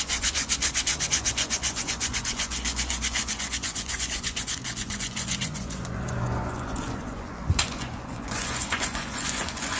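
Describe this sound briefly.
Hand sanding with 320-grit aluminium-oxide sandpaper on a metal watch case and bracelet: rapid back-and-forth scratchy strokes that come in long runs with short pauses, roughening the metal before spray paint.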